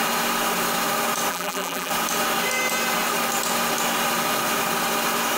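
Steady background hiss from the recording microphone, with a few faint, light computer-mouse clicks spread through it as text on screen is selected.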